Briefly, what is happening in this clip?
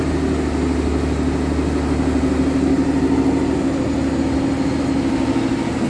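Excavator's diesel engine running steadily.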